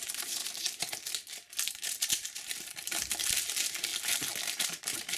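Trading-card booster-pack wrapper crinkling and tearing as it is ripped open by hand, a dense run of crackles.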